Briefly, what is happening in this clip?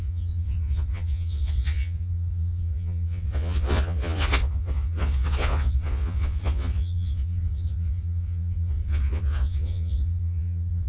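Plastic food packaging crinkling and rustling in scattered bursts as dried seasoning is pinched out of a resealable pouch and sprinkled onto rice balls, over a steady low hum.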